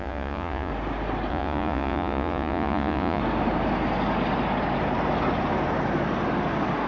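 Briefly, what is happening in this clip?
British Rail Class 47 diesel locomotive's engine working hard under power as it hauls a freight train past, growing louder as it nears.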